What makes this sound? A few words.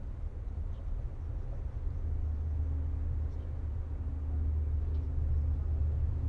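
engine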